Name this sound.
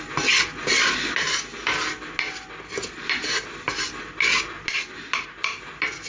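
spatula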